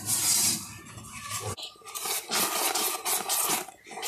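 Wooden spoon stirring a thick brigadeiro mixture in a stainless steel saucepan, faint irregular scrapes against the pot.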